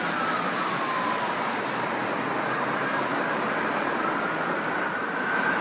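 A siren's slow wail, gliding down in pitch in the first second or two and then climbing back up through the second half, over a steady rush of road traffic.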